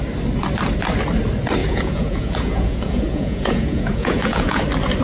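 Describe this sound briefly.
Baseballs popping into leather gloves as players play catch.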